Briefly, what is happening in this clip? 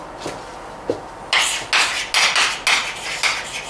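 Chalk writing on a blackboard.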